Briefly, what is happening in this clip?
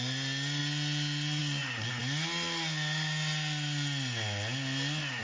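Husqvarna 61 two-stroke chainsaw at full throttle ripping lengthwise through a log.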